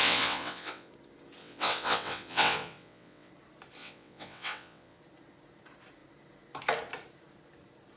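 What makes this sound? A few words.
plastic bag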